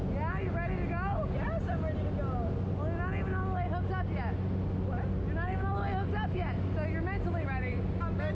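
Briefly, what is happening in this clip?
Steady drone of a small propeller plane's engine heard inside its cabin, with voices talking over it.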